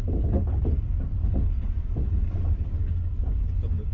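Passenger train under way, heard from inside an open-plan sleeper car: a loud, steady low rumble of the running gear on the rails.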